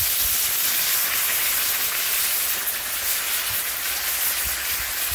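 Hot stone sizzling in water in a birch-bark container, a steady fizzing hiss as the water boils, with a few soft low bumps.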